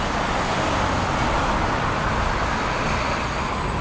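Steady street traffic ambience: an even wash of road noise.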